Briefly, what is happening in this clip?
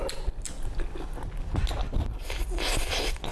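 A person eating spicy rice noodles (luosifen) close to the microphone: steady wet chewing and crunchy bites.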